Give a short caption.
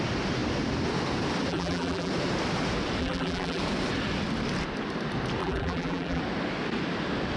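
Ocean surf washing and foaming over a rock platform, a steady rushing noise, with wind buffeting the microphone.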